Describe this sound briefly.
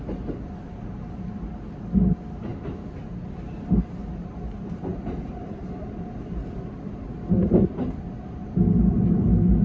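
JR 313 series electric train running, heard from the driver's cab: a steady rolling rumble with a faint steady whine.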